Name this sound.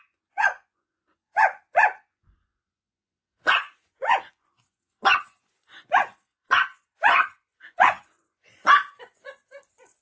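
dog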